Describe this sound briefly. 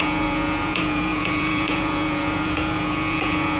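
Electric ice cream maker's motor humming steadily as it churns, with scattered light clicks of a knife against a wooden board.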